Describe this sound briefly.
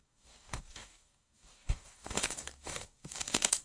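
Slime being squeezed, stretched and poked by hand in several short stretches: close-up wet crackling and clicking, with two brief quiet pauses between them.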